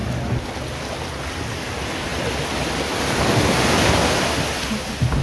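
Surf washing up on the shore, the rush of water swelling to its loudest about three and a half seconds in and then easing off.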